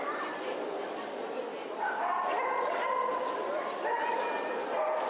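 Small dogs, papillons, yipping and whining repeatedly over a steady background of people talking.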